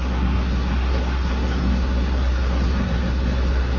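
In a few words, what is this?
excavator engine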